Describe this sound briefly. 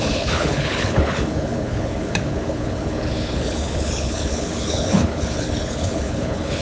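ESEE 3MIL knife blade drawn across a wet Suehiro Debado whetstone while being polished.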